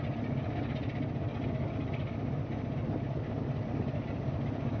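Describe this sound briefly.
Steady low drone of a boat's engine running at a constant speed, unchanging throughout.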